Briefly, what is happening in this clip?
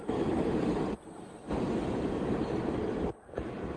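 New York City subway train running past the platform and pulling away into the tunnel, a heavy rumble of steel wheels on rail.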